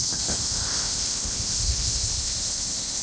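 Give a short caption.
Air hissing steadily out of a punctured motorcycle tyre through the hole left by a pulled-out split pin.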